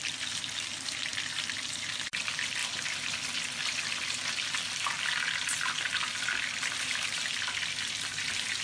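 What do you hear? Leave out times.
Floured chicken pieces shallow-frying in hot oil in a wide pan: a dense, steady sizzle and crackle.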